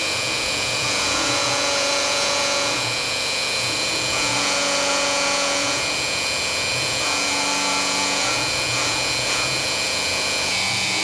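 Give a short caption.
BF20 milling machine under CNC control cutting aluminium with an end mill, its spindle driven by a 1 hp three-phase motor on a variable-frequency drive through a toothed belt. A steady machine whine.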